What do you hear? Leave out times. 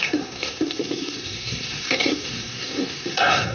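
Chopped winged beans sizzling in hot oil in a metal wok, stirred with a metal utensil that scrapes and knocks against the pan.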